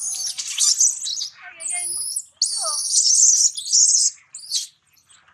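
Baby macaque screaming in distress: shrill, high-pitched shrieks in several long bursts, broken by short gaps, as an adult macaque handles it roughly.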